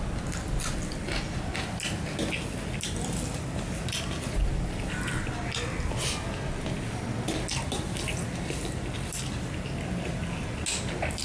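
Close-up eating sounds of a meal eaten by hand: rice being squished and mixed with the fingers on a steel plate, with scattered small clicks, and chewing. A louder, longer sound comes near the end.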